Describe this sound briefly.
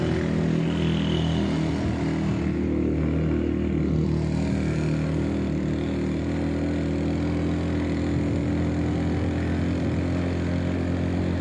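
Motorcycle engine running steadily under way, heard from the bike itself, with a steady rushing noise of wind and road over it.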